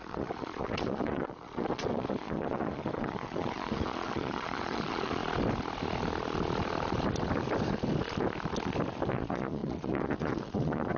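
Light aircraft piston engine and propeller running, a steady rough drone.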